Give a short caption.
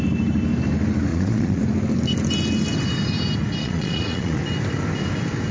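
Parade of many cruiser and touring motorcycles riding slowly past in a column: a steady, loud low engine rumble from many bikes at once.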